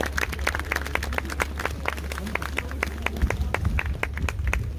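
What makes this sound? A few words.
applause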